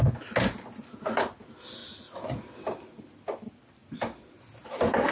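Light, irregular plastic clicks and knocks from a white fridge interior panel being handled and shifted while its wiring is worked at, with a short louder clatter about four and a half seconds in.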